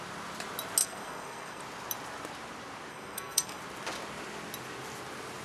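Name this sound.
traffic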